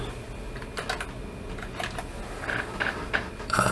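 Computer keyboard typing: a few faint, separate key taps as a short stock ticker symbol is entered.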